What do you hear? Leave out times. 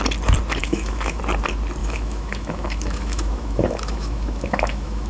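A person chewing and biting crispy breaded fried chicken strips: irregular crisp crunches and wet mouth clicks.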